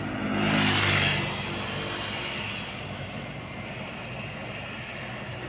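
Komatsu PC78US mini excavator's diesel engine running as the machine crawls on its tracks. A louder surge of engine and rushing noise swells and fades about half a second in, then the running settles to a steady level.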